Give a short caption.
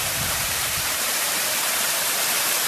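Mountain stream rushing over rocks and small cascades, a steady loud rush of water.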